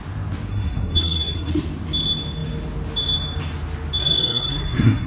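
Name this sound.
gym timer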